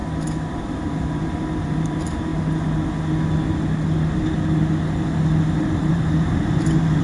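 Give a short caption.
DB electric locomotive running light through the station, with a low hum that pulses regularly.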